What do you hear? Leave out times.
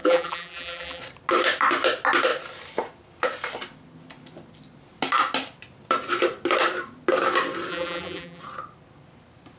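A spoon and spatula scraping and knocking batter out of a plastic food processor bowl into a glass loaf dish: a long run of separate clicks and knocks, some sharp, some soft.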